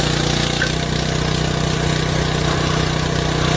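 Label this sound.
engine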